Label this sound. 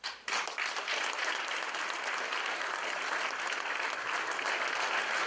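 applause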